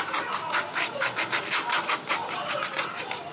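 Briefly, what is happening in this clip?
Silicone pastry brush sweeping quickly back and forth over the browned, crusty top of a pan-cooked loaf, many short scratchy strokes.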